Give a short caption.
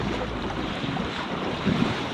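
Fast river current rushing and lapping close to the microphone, with wind buffeting it in a low rumble.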